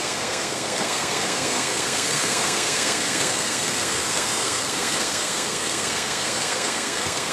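Swollen, muddy river in flood rushing past, a steady unbroken rush of water.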